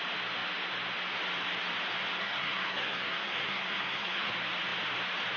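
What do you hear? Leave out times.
Steady hiss on an open radio communications loop, with a low electrical hum beneath it and no voices.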